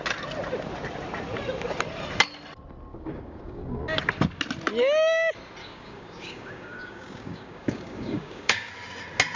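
Freestyle scooter wheels rolling over concrete, with several sharp clacks of deck and wheel impacts from landings. About four and a half seconds in, a single loud drawn-out shout rises in pitch and holds.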